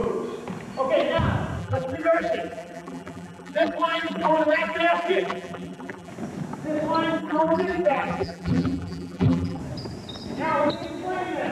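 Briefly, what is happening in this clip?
Basketballs bouncing on a hardwood gym floor during a dribbling drill, with people talking over it throughout; a few sharper bounces stand out.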